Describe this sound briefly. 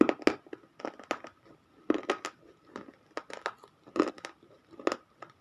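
Close-up mouth sounds of dry roasted clay (multani mitti) being crunched and chewed with the mouth closed.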